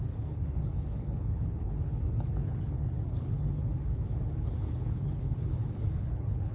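Steady low rumble of a large room's background noise, with faint soft high sounds about once a second and a brief dropout near the end.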